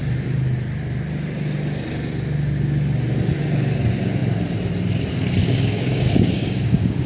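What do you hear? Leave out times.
Landmaster LM650 UTV's 653cc engine running while the machine stands still, its speed rising and settling a couple of times.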